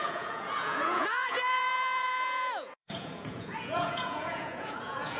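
Basketball game sound in a gym: a ball bouncing and voices calling out in a large, echoing hall. About one and a half seconds in comes a held pitched tone of a little over a second, and then the sound cuts out for a moment.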